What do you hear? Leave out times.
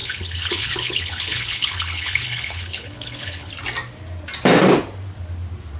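Water poured from a plastic pitcher into an empty cooking pot.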